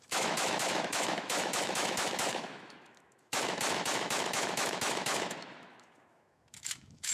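Saiga 12 semi-automatic 12-gauge shotgun fed from a 30-round drum, fired rapidly in two long strings of shots about a second apart, each string trailing off in echo. Two sharp clicks follow near the end.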